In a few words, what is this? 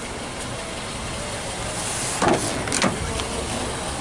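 car door latch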